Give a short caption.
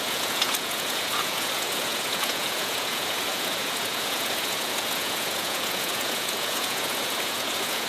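A river flowing: a steady rushing hiss of water.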